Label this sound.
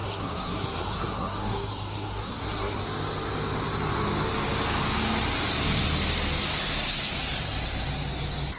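truck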